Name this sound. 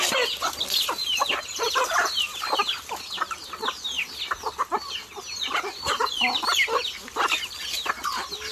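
chicken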